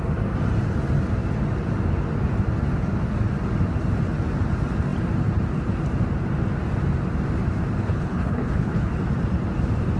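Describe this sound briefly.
Steady low rumble of wind buffeting the microphone over open water, with a faint, even engine hum underneath; no horn sounds.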